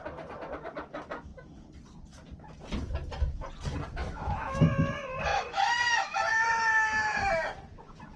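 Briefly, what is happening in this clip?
A flock of chickens clucking.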